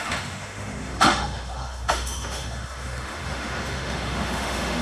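Two sharp metallic clanks of scrap iron being handled, about a second apart, the second one ringing briefly, over the steady low running of a vehicle engine.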